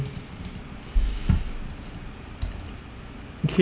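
Scattered computer keyboard keystrokes and clicks, a few sharp taps spread across the pause.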